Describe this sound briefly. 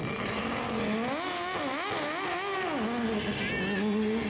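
Mazda 787B race car's four-rotor rotary engine revving hard and falling away again and again as the car accelerates and slows through tight turns.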